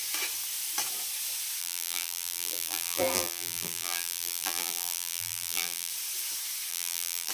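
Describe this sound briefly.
Grated carrot sizzling in hot oil in a kadai while a spatula stirs it, scraping against the pan many times.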